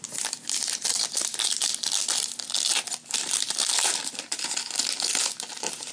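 Foil wrapper of a 2010 Bowman Platinum baseball card pack being torn open and crinkled by hand: a dense run of crackles and rips, loudest about three and a half seconds in.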